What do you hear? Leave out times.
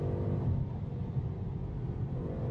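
Ford Mustang GT's 5.0-litre V8 engine running while the car is driven, a steady low rumble throughout.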